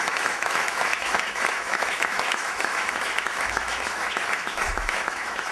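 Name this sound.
audience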